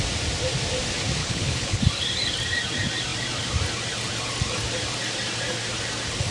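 Steady outdoor hiss of open-air ambience with wind on the microphone. A few faint high chirps come about one and a half to two and a half seconds in.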